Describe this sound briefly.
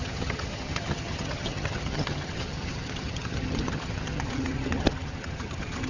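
Station platform background noise: a steady crackly hiss.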